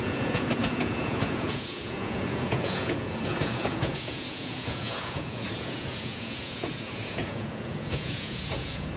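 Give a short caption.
Tobu 8000 series electric trains running on the line, a steady rumble with wheels clicking over the rail joints.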